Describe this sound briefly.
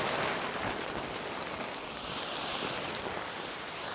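Large hot tent's fabric rustling and swishing as it is shaken out and pulled across dry grass.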